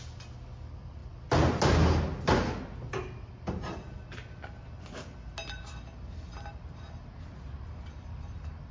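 Three loud metal clanks in quick succession, each ringing briefly, as suspension strut parts knock against each other and the workbench while being handled. A few lighter metallic clinks and rattles follow.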